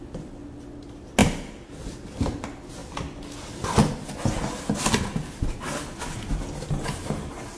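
Cardboard shipping box being opened by hand: a sharp knock about a second in, then irregular scraping, tearing and rustling of cardboard as the taped seam is worked and a flap is pulled open near the end.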